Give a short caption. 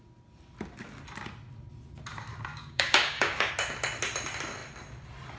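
Cardboard toy box and its plastic packaging being handled by a child.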